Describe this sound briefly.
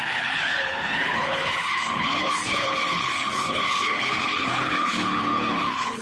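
Ford Mustang GT's 5.0 V8 revving hard while doing donuts, its rear tyres squealing continuously in a wavering howl as they spin.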